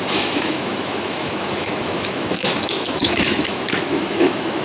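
Bottle gourd being cut against a floor-mounted curved kitchen blade: short crisp cutting strokes, a few faint ones early and a quick cluster past the middle.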